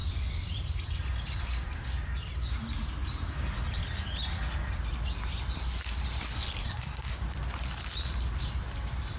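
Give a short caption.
Outdoor park ambience.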